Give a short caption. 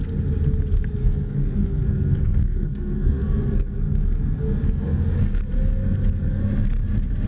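Polaris Slingshot's four-cylinder engine driven around an autocross course, heard from the open cockpit. Its pitch rises and falls again and again as the driver accelerates and lifts through the turns.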